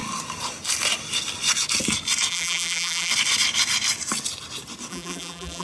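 Toothbrush scrubbing teeth through toothpaste foam in quick, repeated back-and-forth strokes.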